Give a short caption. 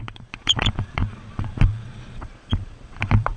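Handling noise from a GoPro worn by a cricket batsman.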